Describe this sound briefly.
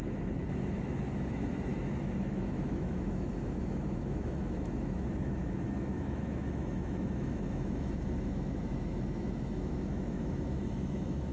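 Airbus A320neo's Pratt & Whitney PW1127G geared turbofan engines heard from inside the cabin while climbing after takeoff: a steady, loud low rumble with faint steady whining tones above it.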